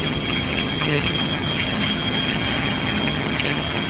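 A constant thin high-pitched whine over a steady low hum and faint outdoor background, with a few faint ticks.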